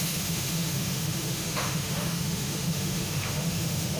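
Stir-fry sizzling steadily in an aluminium wok as Chinese broccoli (kailan) stems, shrimp, chili and shallots fry in hot oil, over a steady low hum. Two brief clicks sound about two and three and a half seconds in.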